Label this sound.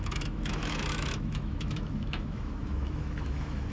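boat motor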